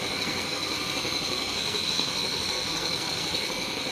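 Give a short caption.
Truck engine idling steadily, with a thin high whine held over it.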